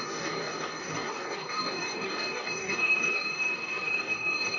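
Double-strand barbed wire machine, model CS-A, running at speed: a steady fast metallic clatter from its barbing and wire-twisting mechanism, with several steady high-pitched whining tones over it.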